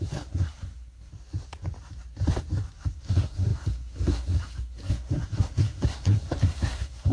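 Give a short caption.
Car pedals pumped fast by a booted foot and a socked foot: a quick, uneven run of dull thumps and knocks, broken by a few short pauses.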